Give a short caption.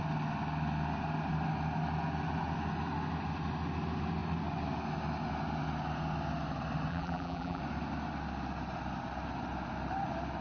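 Diesel engine of a Massey Ferguson 385 tractor running steadily under load as it pulls a heavily loaded sugarcane trolley.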